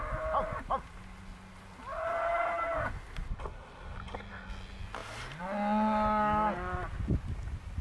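Young Hereford and Angus-cross cattle (steers and heifers) mooing: three calls about a second long, spaced a couple of seconds apart, the last the longest, falling in pitch at its end. A few short knocks are heard near the start and near the end.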